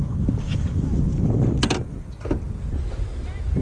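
Wind rumbling on a helmet-mounted action camera's microphone, with a sharp click a little before halfway and a fainter one shortly after.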